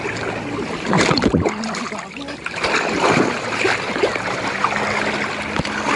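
Shallow seawater sloshing and splashing around wading legs, louder twice, about one and three seconds in. Under it runs a boat engine's steady low hum.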